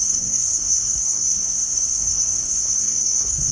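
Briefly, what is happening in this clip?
Steady, high-pitched chorus of insects droning in the orchard trees.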